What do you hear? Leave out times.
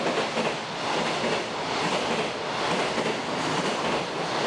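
Container freight train running through a station without stopping.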